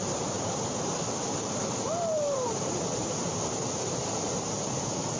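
Waterfall rapids: river water rushing over and between rock ledges, a loud, steady noise without let-up. About one and a half seconds in, one short vocal sound falls in pitch above it.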